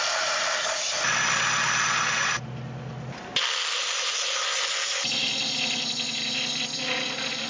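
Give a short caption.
A wood lathe spinning a cork-and-resin blank, heard in a string of short clips that cut abruptly from one to the next. A hand-held turning tool cuts and shaves the cork in some clips, and a drill-driven sanding pad sands inside the hollow vessel in others.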